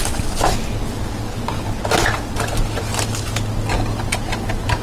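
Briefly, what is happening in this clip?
Hands handling a trading-card box and tearing open a foil card pack.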